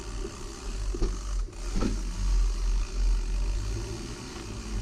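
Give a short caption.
Motorcycle running at low riding speed, its engine sound half buried under heavy wind rumble on the camera's microphone.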